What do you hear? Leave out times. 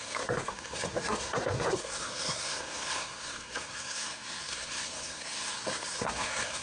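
Scattered knocks and clatters from cooking work over a steady hiss of running stream water.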